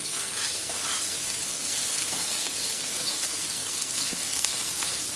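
Butter-coated corn on the cob sizzling on a hot charcoal grill: a steady hiss with small crackles.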